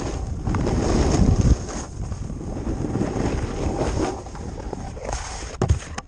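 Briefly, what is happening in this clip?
Wind buffeting the microphone and skis scraping and hissing across groomed snow, swelling and fading with each turn.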